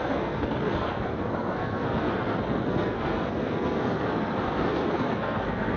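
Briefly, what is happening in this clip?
Steady road and wind noise of a car driving through town streets: an even rushing hiss with no engine note standing out and no breaks.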